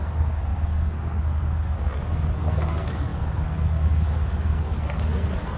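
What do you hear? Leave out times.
Aluminium canoe moving along a calm river: a steady low hum under a soft wash of water and air noise, with a few faint light ticks.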